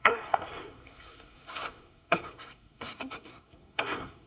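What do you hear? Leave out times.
A stirring utensil knocking and scraping against a metal baking tray and the range hood filter soaking in it: about nine irregular knocks, several leaving a short metallic ring, with rubbing in between.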